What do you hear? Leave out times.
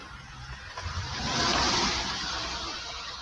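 Light clicks and small metallic taps as a compressed-air line fitting is screwed on finger-tight at a waste-vegetable-oil burner.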